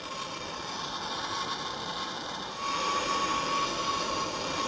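Handheld gas torch flame hissing steadily as it heats a factory subframe cradle bushing until the bushing smokes and oozes. The hiss, with a faint steady whistle, grows louder about three seconds in.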